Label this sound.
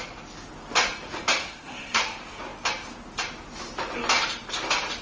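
claps and shouts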